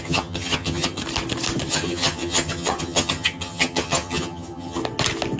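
A deck of tarot cards being shuffled by hand: a run of quick, sharp card clicks, about three a second, that stops about five seconds in.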